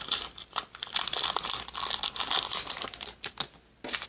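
Thin plastic packet crinkling and rustling in the hands as pink slime powder is tipped out of it, a dense run of crackles that stops near the end after one last brief rustle.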